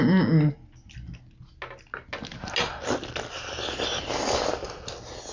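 A brief wavering hummed vocal sound, then close-miked wet biting and chewing as lobster tail meat is torn off with the teeth, with sharp clicks mixed in, starting about one and a half seconds in.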